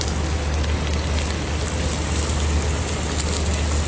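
Food sizzling and crackling in foil boats on a hot flattop griddle, with many fine irregular pops over a steady low hum.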